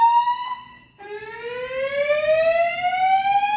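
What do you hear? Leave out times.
Fire alarm speaker-strobes on a Notifier NFS2-3030 voice evacuation system sounding the slow whoop evacuation tone.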